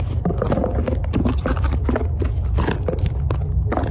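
Eight-inch-wide Flex Tape being unrolled and pulled off its roll, giving a run of irregular sticky crackles and ticks, several a second, over a low steady rumble.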